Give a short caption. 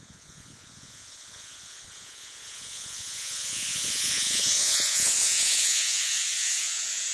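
Zip-line trolley running along a steel cable.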